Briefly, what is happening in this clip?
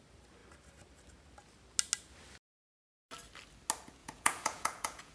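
Pink plastic spatula scratching crumbled eyeshadow in a makeup palette.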